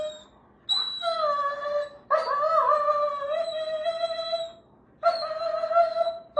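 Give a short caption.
Two Dobermans vocalizing while they play-fight, a run of about six long, drawn-out whining howls with short breaks between them.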